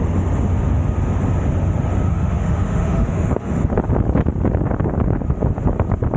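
MerCruiser 6.2 V8 sterndrive of a running powerboat, a steady low rumble under way, with wind rushing over the microphone and the wake churning; about three and a half seconds in, the wind starts buffeting the microphone in rapid gusts.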